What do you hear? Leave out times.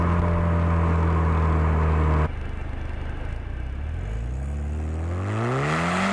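BMW F10 520i's 2-litre turbocharged four-cylinder running through M Performance exhaust silencers under acceleration.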